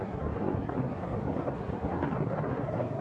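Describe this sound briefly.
Wind buffeting the microphone of a camera mounted on the outside of a moving car, mixed with steady tyre and road noise. The noise is loud and constant, heaviest in the low and middle range.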